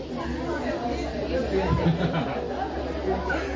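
Several audience members calling out answers at once, a jumble of overlapping voices.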